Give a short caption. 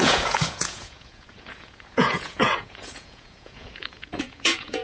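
Footsteps on dry forest litter and twigs, with sharp cracks and knocks of dry branches being handled for a campfire.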